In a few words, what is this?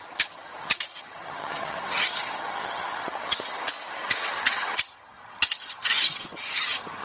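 swords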